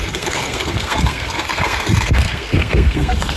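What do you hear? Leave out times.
Wind buffeting the microphone, an uneven low rumble.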